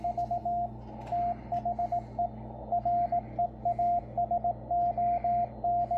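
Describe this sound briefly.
Morse code from the W1AW code-practice transmission, received on 80 metres through a Yaesu FTdx10 transceiver: a single steady beep keyed into dots and dashes over constant band hiss and hum.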